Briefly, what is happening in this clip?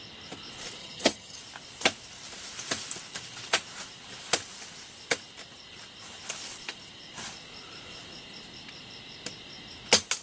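Steady insect chirping.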